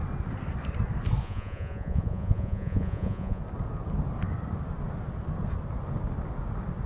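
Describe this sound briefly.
Wind buffeting the microphone of an action camera on a paraglider in flight: a steady low rushing.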